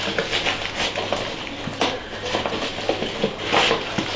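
Plastic packaging crinkling and rustling in the hands as a parcel is unwrapped, with irregular small crackles and clicks.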